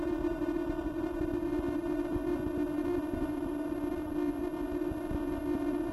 rising-tension-glitchy
Glitchy tension atmosphere.
scary, glitch, tension, unsettling, suspense, drama